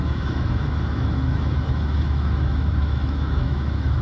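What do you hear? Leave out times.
Steady rumble of engine and tyre noise heard from inside the cabin of a car driving at road speed.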